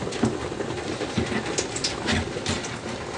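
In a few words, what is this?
kitchen knife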